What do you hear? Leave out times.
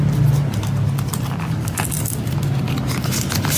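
Clear plastic zip-pouch pages of a ring-binder cash wallet being handled and turned, crinkling with scattered light clicks and snaps.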